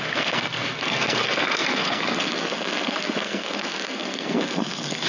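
Open wood fire crackling, a dense run of small pops and crackles with a few louder snaps.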